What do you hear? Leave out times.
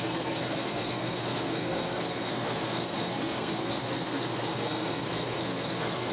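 Steady hiss of compressed air in a Big Blu power hammer's air system, just turned on and being checked for leaks at its quick-connect hose fittings.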